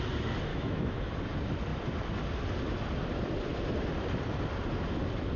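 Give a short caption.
Wind buffeting the microphone of a moving motorcycle, with the Honda CG 160 Titan's single-cylinder engine running steadily underneath at road speed.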